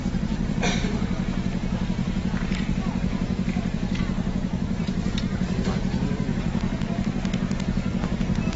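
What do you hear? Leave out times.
A faint, steady low hum with a slight rapid pulse, dotted with a few faint ticks.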